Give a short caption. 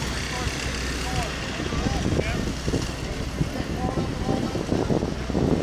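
Indistinct voices of people nearby over a steady low outdoor rumble.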